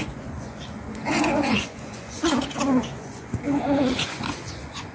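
Pomeranian puppies growling in play, in about four short bouts.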